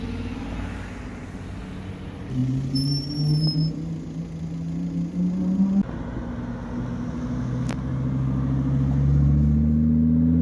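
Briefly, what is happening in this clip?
High-performance car engines accelerating hard, revs climbing and falling through gearchanges over several separate drive-bys.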